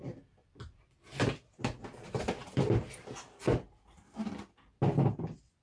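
Cardboard scope box being opened by hand: the seals cut with a knife, then the outer sleeve pulled off the inner box, with irregular rustling and scraping of card and a sharp knock about three and a half seconds in.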